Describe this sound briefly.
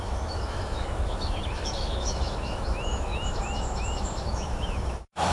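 Small birds chirping and singing over a steady low rumble of distant motorway traffic.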